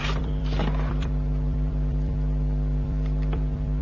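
Steady electrical hum, with a few brief rustles of a paper sticker sheet being handled in the first second or so.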